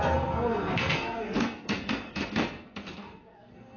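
People talking, then a quick, uneven run of about seven sharp knocks over roughly a second and a half.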